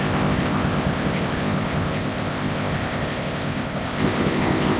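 Ocean surf washing in between flat rock shelves, a steady rush of water.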